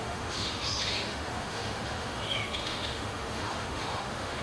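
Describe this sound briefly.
Birds chirping in short, scattered calls over a steady background hiss and low hum.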